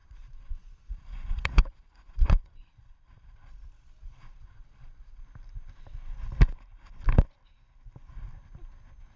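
BMX bike rolling over concrete with a low rumble of tyres. Twice there is a pair of sharp knocks, less than a second apart, as the wheels strike the ground.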